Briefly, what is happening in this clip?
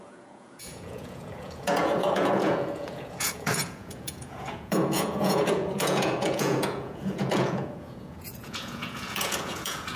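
Metal clicks, scrapes and rattles of a garbage disposal's 3-bolt sink mount being assembled by hand: stainless sink flange, snap ring, and mounting rings with their screws.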